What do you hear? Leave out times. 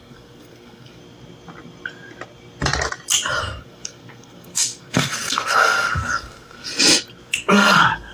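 Close-up mouth sounds of a person eating: chewing with wet lip smacks and clicks, coming in scattered bursts as she bites into and eats a boiled egg.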